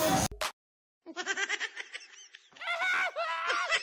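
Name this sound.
laughter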